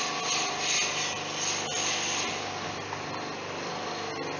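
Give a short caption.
Coconut husk peeling machine running with a steady motor hum.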